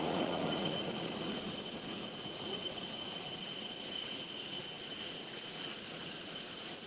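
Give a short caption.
W7 series Shinkansen train pulling away.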